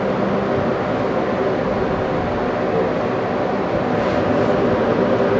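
Steady room tone: a constant even hiss and hum, with no distinct events.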